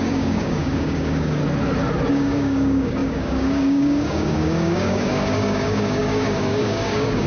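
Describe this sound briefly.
Sportsman stock car's engine at racing speed, heard from inside the cockpit.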